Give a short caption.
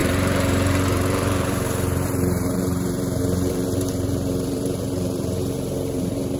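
Small gasoline engine of a walk-behind lawn mower running steadily, with a few light knocks.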